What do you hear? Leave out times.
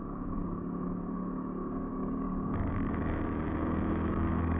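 Small motorcycle engine running while riding along at low speed.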